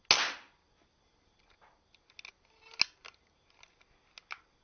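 A PCP air rifle shot: one loud sharp crack with a short tail about a third of a second in. A second, shorter sharp crack comes about three seconds in, with scattered light clicks and taps around it.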